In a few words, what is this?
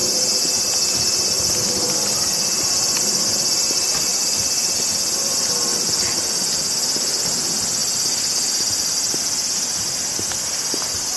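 insects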